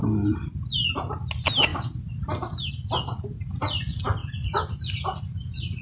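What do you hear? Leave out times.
Native chickens clucking.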